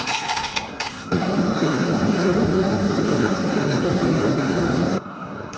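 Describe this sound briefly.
Large propane torch burning with a steady rushing noise, heating a flat steel strip so that it can be bent. A short spell of rapid clicking comes first.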